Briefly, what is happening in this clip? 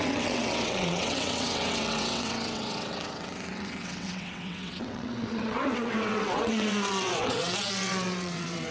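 Ferrari sports car engines revving hard as the cars pass one after another on a racing circuit. Each pitch climbs through a gear and drops sharply at the shift, swelling and fading with each pass.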